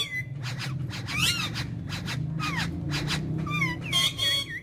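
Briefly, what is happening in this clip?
Rose-ringed parakeets (Indian ringnecks) calling: about six short bouts of chattering squawks mixed with whistled notes that slide up and down, with brief gaps between them.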